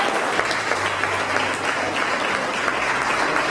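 A roomful of people applauding, dense steady clapping.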